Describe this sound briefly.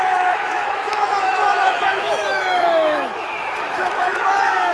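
Football crowd erupting in a roar as an equalising goal goes in.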